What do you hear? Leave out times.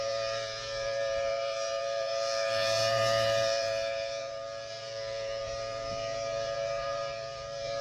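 Federal Signal Thunderbolt 1000T B-Series rotating dual-tone warning siren sounding a steady alert tone, two notes held at a constant pitch.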